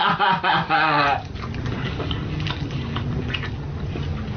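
A man laughing loudly in a quick run of 'ha' pulses, about four a second, breaking off about one and a half seconds in. After that only faint low mouth sounds and small clicks remain.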